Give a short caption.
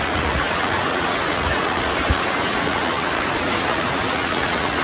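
Steady rain falling, an even hiss.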